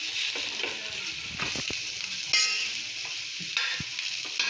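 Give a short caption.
Strips of meat sizzling as they fry in a pan, stirred and turned with a metal spoon that scrapes and clinks against the pan several times.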